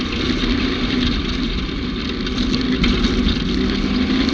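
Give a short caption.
Side-by-side utility vehicle's engine running under way, its pitch rising and falling with the throttle, over a steady noise of drivetrain and terrain, with a few brief knocks.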